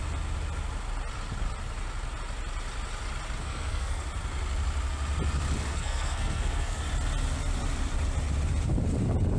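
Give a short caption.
Engine noise in slow city traffic, from a motorcycle and the coach close ahead of it, a steady low rumble.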